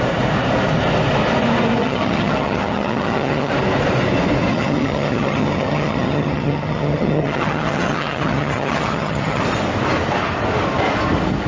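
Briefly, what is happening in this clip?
Vintage G 051 freight tram running along street rails, its wheels clattering over the track.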